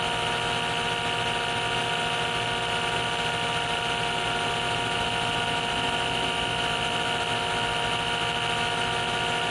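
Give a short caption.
Small electric vacuum pump running steadily: a constant hum of several fixed tones with a hiss over it.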